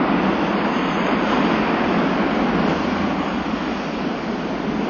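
Steady, even noise of city street traffic with a streetcar running on the street track.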